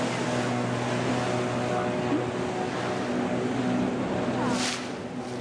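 A boat's engine running with a steady hum, heard on board as the boat moves along the canal, with water and wind rushing past. There is a brief hiss about four and a half seconds in.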